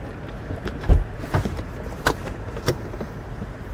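Car doors being handled while moving around an SUV: a few scattered clicks and knocks, with a heavier low thump about a second in.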